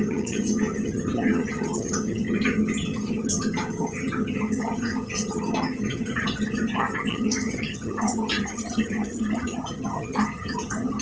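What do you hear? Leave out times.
Rain falling and splashing on a wet surface, a dense patter of individual drops.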